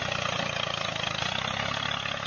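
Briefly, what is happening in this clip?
Truck engine running steadily as the brick-loaded truck pulls away.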